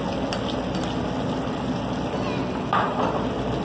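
Pot of pelau simmering with a steady low hiss. About three seconds in, a single sharp clink of kitchenware against the pot rings briefly.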